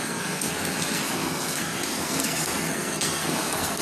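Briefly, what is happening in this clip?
Handheld gas blowtorch burning steadily with a constant hiss of flame as it singes the skin of raw chicken.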